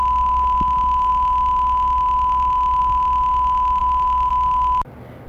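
Television test-card tone: a single steady beep at one unchanging pitch, held for about five seconds and then cut off abruptly.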